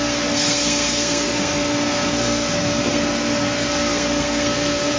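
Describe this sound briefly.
Automatic rotary card press laminator running.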